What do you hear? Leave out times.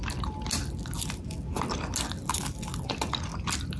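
A person chewing and biting mouthfuls of fried boneless milkfish (daing na bangus) eaten by hand, close to the microphone, with irregular sharp clicks and smacks between bites.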